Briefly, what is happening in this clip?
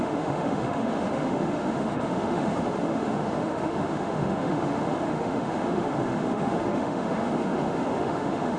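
Whitewater rushing steadily over a river ledge and standing wave, heard close from a kayak sitting in the water beside it.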